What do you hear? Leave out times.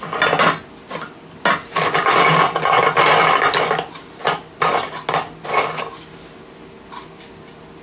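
Crisp homemade butter cookies being bitten and chewed.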